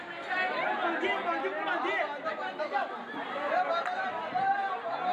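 Several people talking at once: loud, overlapping chatter of voices.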